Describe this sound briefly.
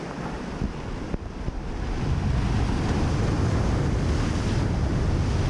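Sea surf washing and breaking against a rocky shore, with wind buffeting the microphone in a low rumble.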